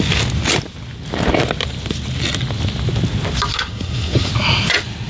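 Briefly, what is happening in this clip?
A steel spade being driven into soft forest soil and dirt being shoveled.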